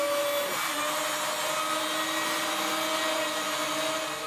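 CNC router spindle running with an 18 mm straight slot cutter, surfacing the plywood spoilboard: a steady whine over the hiss of wood being cut, its pitch shifting slightly about a second in. The cutter is taking about half a millimetre off to level and calibrate the table.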